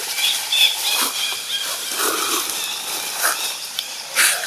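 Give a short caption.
Dry leaf litter crackling and rustling in short irregular bursts as long-tailed macaques move and forage over it.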